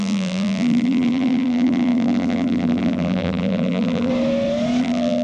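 A motor running at a steady, fairly high pitch with a buzzing overtone, dipping slightly now and then.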